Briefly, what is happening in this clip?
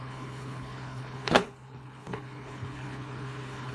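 Food processor motor running with a steady hum, with one sharp knock during it.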